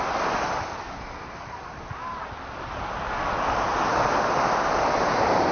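Sea waves breaking and washing up a sandy beach: one wash fades in the first second or two, then the next wave swells and breaks through the second half.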